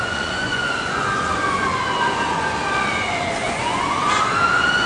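An emergency vehicle siren wailing. Its pitch falls slowly for about three and a half seconds, then rises again over the next two.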